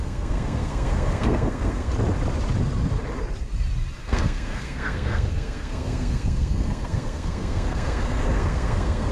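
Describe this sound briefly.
Wind buffeting the microphone of a camera on a mountain bike riding fast downhill, over the rumble of tyres on a dirt and gravel trail. A few sharp knocks from the bike rattling over bumps cut through it.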